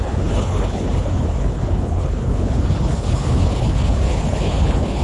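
Sea waves washing against a rocky shore, with steady wind buffeting the microphone as a low rumble.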